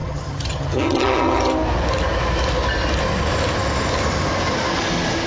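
Freight train passing: a diesel locomotive's air horn sounds one chord for about a second, over the steady rumble of the train and a regular clicking of wheels over rail joints, about twice a second.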